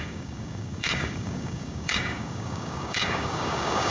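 Five sharp ticks, evenly spaced about one a second, over a faint hiss.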